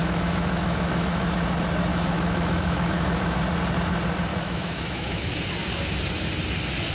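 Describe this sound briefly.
Mercedes fire engine's diesel engine running steadily with a low drone.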